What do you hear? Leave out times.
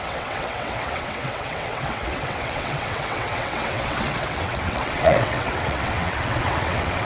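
The North Esk River running fast and choppy.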